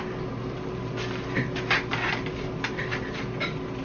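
Scattered soft rustles and clicks of plastic takeout containers and wrapping being handled at a table, over a steady background hum.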